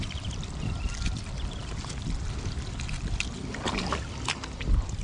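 Steady low rumble of wind buffeting the microphone out on open tidal water, with scattered sharp clicks and light splashes.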